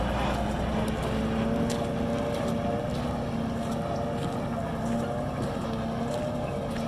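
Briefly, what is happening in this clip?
Mercedes-Benz camper truck's diesel engine running under load as it pulls away up a steep dirt hill.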